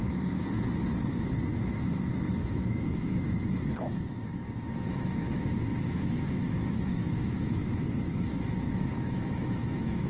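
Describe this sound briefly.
Waste-oil foundry burner firing flat out into the furnace.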